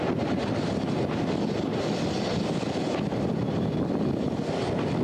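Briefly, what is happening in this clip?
Steady rumble of a passenger train running on the track, heard from an open coach window, with wind buffeting the microphone.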